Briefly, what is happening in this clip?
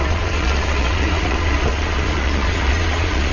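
Diesel engine of heavy earthmoving machinery running steadily with a low rumble.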